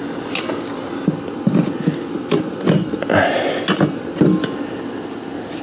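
Handling noises: about a dozen light clicks and knocks as things are picked up and set down on a workbench, the two sharpest about two and a half and four seconds in.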